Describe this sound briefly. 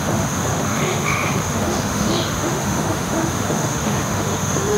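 Wildlife ambience.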